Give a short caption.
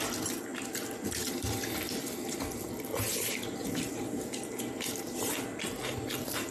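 Eating by hand: fingers mixing and scooping rice with curry on a plate, and chewing, heard as many irregular small clicks.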